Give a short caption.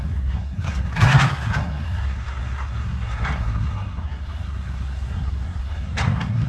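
An L&T-Komatsu PC200 excavator's diesel engine runs steadily under hydraulic load as the bucket digs into a rocky earth bank.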